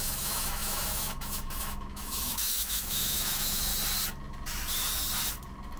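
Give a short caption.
Gravity-feed airbrush spraying paint: a steady hiss of air that cuts out and comes back many times as the trigger is let go and pressed again, with a steady low hum underneath.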